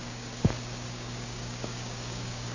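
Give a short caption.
Hiss and steady low hum of an old film soundtrack between lines of dialogue.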